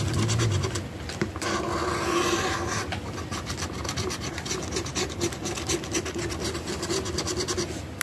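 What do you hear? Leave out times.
Scratch-off lottery ticket being scratched: rapid rasping strokes in long runs, broken by several short pauses.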